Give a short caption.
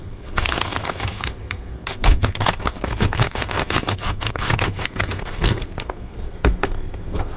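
Close-up handling of plastic pet-treat packaging: crinkling foil pouches, and small dry freeze-dried treats clicking and tapping into a plastic storage box as they are placed with tongs.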